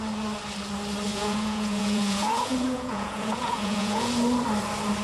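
Electric RC speedboat running at speed, its motor and propeller giving a steady whine over the hiss of water spray. About halfway through the pitch wavers up and down through the turns, then slides down just before the end as the boat slows.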